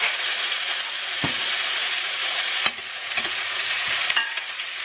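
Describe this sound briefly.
Sliced red onions frying in oil in a stainless steel pan, with a steady sizzle as they soften.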